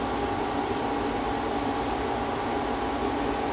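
Steady background hiss, even and unchanging, with a faint steady hum tone running through it.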